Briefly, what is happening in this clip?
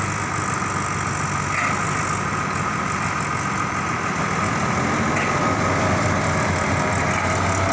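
Diesel tractor engine running steadily under load as it hauls a trolley heaped with sand through deep mud, with a heavy truck's diesel engine running close by.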